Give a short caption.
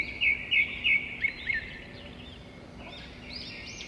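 Birds chirping and twittering in many short, high notes, some in quick runs of repeated chirps, over a faint steady hum.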